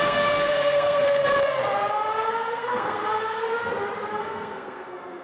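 Ferrari Formula 1 car's engine screaming at high revs as the car launches with rear wheelspin. The pitch drops at an upshift about a second in, climbs again, then sinks and fades as the car pulls away.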